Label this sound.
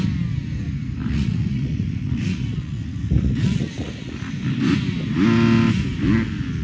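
motorcycle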